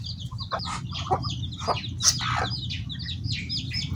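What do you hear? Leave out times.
Chicks peeping in quick, high calls almost without a break, with short clucks from a hen feeding among them.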